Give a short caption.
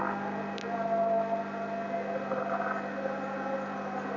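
Steady low electrical hum, like mains hum picked up by the recording.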